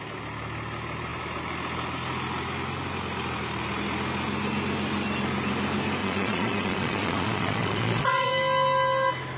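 Diesel engine of a Ford Cargo truck hauling an excavator on a lowboy trailer, growing louder as the truck pulls past close by. Near the end a vehicle horn sounds one steady note for about a second.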